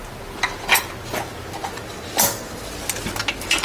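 Sharp metallic clicks and knocks of parts being handled and fitted into a Mercedes 722.3 automatic transmission case as a metal pin and its cover go into the side bore: a few scattered ticks, one louder knock about halfway through, and a quick run of clicks near the end.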